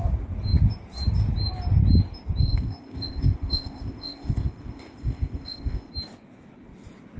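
A small bird giving a quick run of short high chirps, about three a second, pausing about four seconds in and then chirping twice more. Under it, for most of the time, low rumbling thumps of wind or handling on the microphone, the loudest sound.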